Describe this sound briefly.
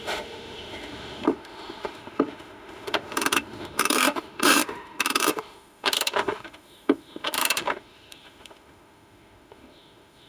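Ratchet wrench tightening the bolt that holds the clutch fluid reservoir's bracket.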